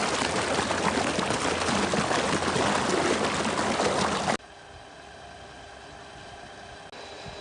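A large pipe outlet discharging pumped water in a steady, loud gush that splashes into the pond. The gush cuts off abruptly about four seconds in. After that comes a much quieter steady hum with a few steady tones from the belt-driven pump and its electric motor.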